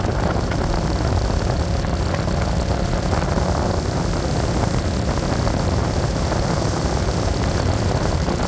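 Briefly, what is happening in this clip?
Steady noise of a moving vehicle, with wind buffeting the microphone.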